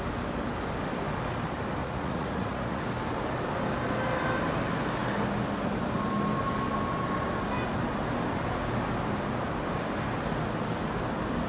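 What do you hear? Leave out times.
Steady outdoor city traffic noise, a continuous wash of road sound without a break, with a few faint short high tones and ticks mixed in.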